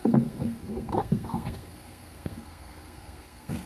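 Handling noise from a clipboard being picked up and brought into place: a cluster of short knocks and rustles, then a single sharp click about two and a half seconds in.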